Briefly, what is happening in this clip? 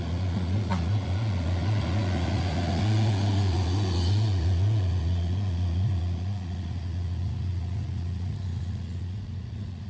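Diesel engines of heavy truck-and-trailer rigs loaded with sugarcane, labouring steadily up a hill in a low gear.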